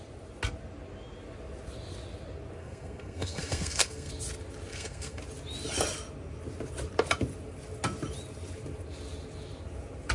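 Raw beef patties being handled and stacked on a stainless-steel counter: a few light taps, clicks and soft slaps scattered over a steady low hum.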